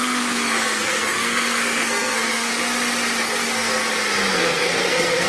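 Electric countertop blender motor running steadily with a constant hum, mixing a thick batter of eggs, milk, butter and flour. Its pitch drops a little about three-quarters of the way through.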